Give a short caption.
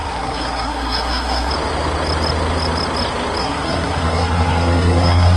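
Class 66 diesel locomotive approaching with a long freight train, its two-stroke EMD V12 engine growing steadily louder.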